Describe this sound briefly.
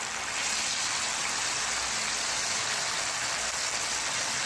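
Marinated chicken pieces deep-frying in hot oil, a steady sizzle.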